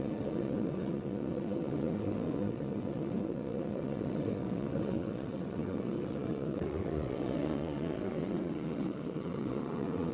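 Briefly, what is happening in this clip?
Steady roar of the forge.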